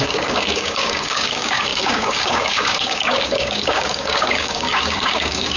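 Tap water running in a thin stream into a glass bowl in a sink, splashing unevenly as a cat paws in the water.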